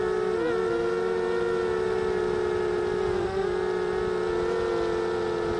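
Motors and propellers of a 250-size FPV quadcopter in flight, heard from its onboard camera: a steady high whine of several close pitches that dips briefly as the throttle changes, about two-thirds of a second in and again about three and a half seconds in.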